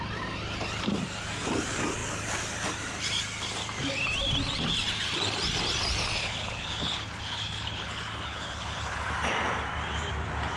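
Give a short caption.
Electric RC short-course trucks running on a dirt offroad track: brushless motors whining, the pitch rising and falling, with a few sharp knocks.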